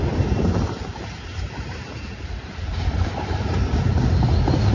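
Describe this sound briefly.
Empty intermodal well cars of a BNSF freight train rolling past close by.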